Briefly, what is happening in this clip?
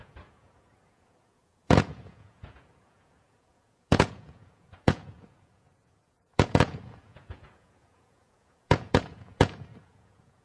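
Daytime fireworks.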